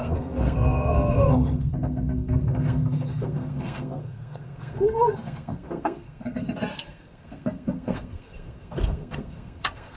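A long, low moan-like groan while the heavy tilt hood of a 1959 Ford F850 cab-over is heaved up by hand, with a shorter groan about five seconds in. Scattered knocks and clicks follow.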